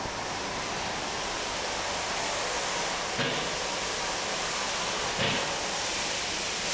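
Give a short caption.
WashTec SoftCare 2 Pro rollover car-wash gantry at work on a car: a steady hiss of water spraying over a low, even motor hum.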